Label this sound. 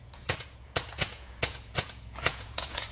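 paintball gun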